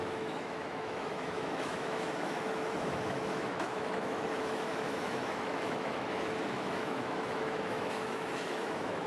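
Core veneer composer and plywood mill machinery running: a loud, steady mechanical noise with a constant hum and occasional faint clicks.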